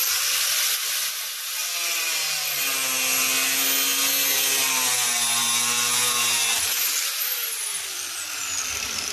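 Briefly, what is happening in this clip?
Angle grinder with a cutoff wheel cutting notches into 3-inch PVC pipe clamped in a vise, its pitch wavering as the wheel bites.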